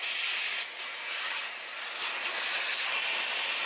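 Vacuum cleaner running, its hose nozzle sucking loose dirt and debris out of the underside of a vacuum power nozzle. The suction noise rises and falls as the nozzle is moved about the housing.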